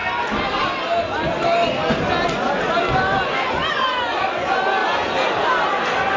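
Boxing spectators shouting and chattering, many overlapping voices at a steady level.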